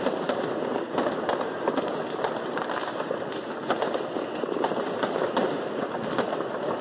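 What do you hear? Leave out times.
Many fireworks and firecrackers going off at once.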